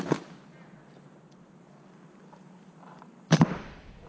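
Paintball marker firing two quick pairs of sharp pops, one pair right at the start and another near the end.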